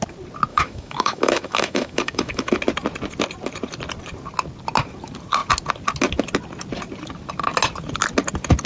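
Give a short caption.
Bites and chewing of a big chunk of dry chalk: crisp, dry crunches in clusters of rapid crackles, with short pauses between mouthfuls.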